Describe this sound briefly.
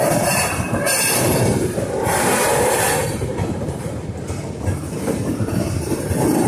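Loaded freight train flatcars rolling slowly across a wooden trestle.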